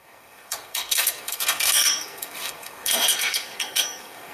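Vending machine rattling: sharp metallic clinks and clatter with a couple of dull knocks, in two bursts about a second apart.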